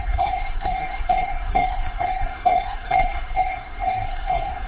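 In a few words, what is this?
level crossing bell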